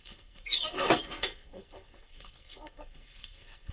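Domestic hens clucking as they peck at scraps on gravel, with a louder, brief call about a second in and softer short clucks after it. A sharp tick comes just before the end.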